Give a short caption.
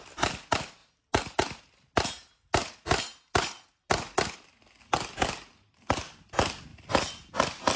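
Walther PDP Steel Frame 9mm pistol fired in fast strings of shots, many in quick pairs, with short breaks between strings, as in a competitor shooting a practical pistol stage.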